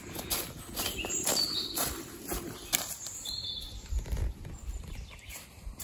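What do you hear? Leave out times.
Footsteps on the dry leaf litter of a forest path.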